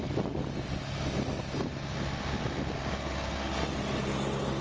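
Antique farm tractor engines running as a line of tractors drives past on a paved road, a steady low engine note with no change in speed.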